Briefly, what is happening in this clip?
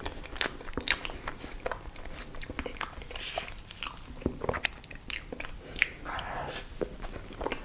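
Close-miked chewing and mouth sounds of someone eating soft cream sponge cake: a steady run of small wet clicks and smacks.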